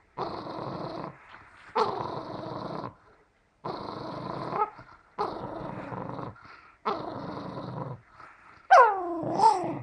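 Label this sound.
dog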